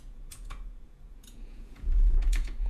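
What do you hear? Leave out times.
Scattered sharp clicks of a computer mouse and keyboard as a Blender menu command is chosen, about eight in all.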